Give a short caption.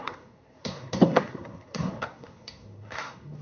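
Two Beyblade spinning tops, Thermal Pisces and Lightning L-Drago, battling in a plastic stadium: irregular sharp clicks and clacks as the metal-wheeled tops strike each other and the stadium.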